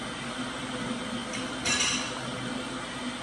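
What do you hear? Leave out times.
Countertop blender motor running steadily, blending a thin liquid mix of milk, sugar and unfrozen strawberries.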